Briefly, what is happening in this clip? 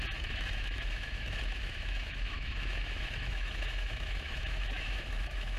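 Harley-Davidson V-twin motorcycle riding at highway speed: the engine running steadily under heavy wind rush buffeting the microphone.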